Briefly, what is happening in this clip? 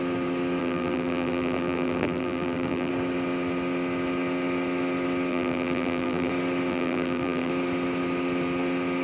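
Yamaha 40 hp outboard motor running at a steady high speed, pushing a fully loaded speedboat, over the rush and spray of water along the hull.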